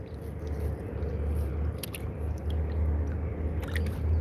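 Small wet sounds of water against a plastic kayak hull over a steady low rumble, with a few faint clicks.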